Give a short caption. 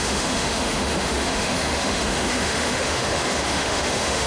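CSX freight train's covered hoppers and boxcars rolling past close by: a steady, loud rumble and rattle of wheels on rail, with faint high wheel squeals coming and going.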